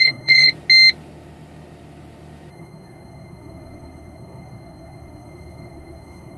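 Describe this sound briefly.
Keys jangling and clicking in the ignition.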